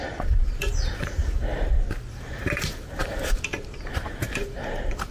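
Jungle soundscape: scattered sharp clicks and crackles, several a second, with a few faint high chirps falling in pitch.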